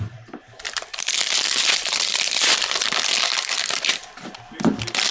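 Clear plastic wrapping on trading-card packaging being torn open and crinkled by hand, a loud dense crackling for about three seconds, then a shorter burst near the end.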